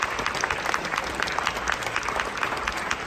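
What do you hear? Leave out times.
Audience applause.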